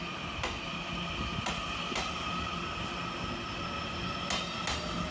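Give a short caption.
A Taiwan Railways TEMU2000 Puyuma tilting electric train runs past close by. Its wheels clack over the rail joints.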